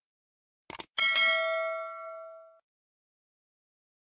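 Two quick clicks, then a single bell-like ding that rings and fades away over about a second and a half.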